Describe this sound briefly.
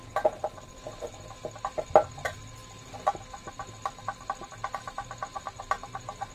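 A screwdriver driving the screw that fixes a wooden handle to a saucepan's metal bracket: scattered clicks and knocks.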